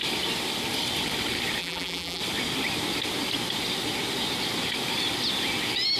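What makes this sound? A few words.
bird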